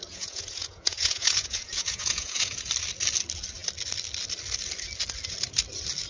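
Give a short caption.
Dry leaves and soil rustling and crackling as fingers pick dead leaves and dirt off a clump of succulent rosettes and roots.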